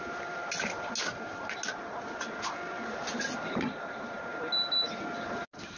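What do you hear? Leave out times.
Metal spatula clinking and scraping against a metal kadai as simmering legumes are stirred, a few sharp clinks over a steady hiss and a faint steady whine.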